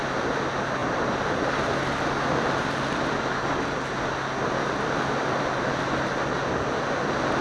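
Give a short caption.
Seawind seaplane in steady flight, heard from a camera mounted on the aircraft: a constant drone from the motor and propeller under a heavy rush of wind over the microphone.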